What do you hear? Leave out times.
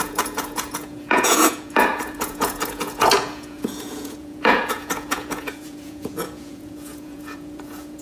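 Chef's knife chopping fresh cilantro on a wooden cutting board: runs of quick knocks of the blade on the wood.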